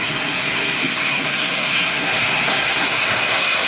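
Electric stand mixer running steadily, its whisk beating eggs, sugar and SP emulsifier toward the pale, thick ribbon stage for sponge cake batter. The motor noise gets louder about three seconds in.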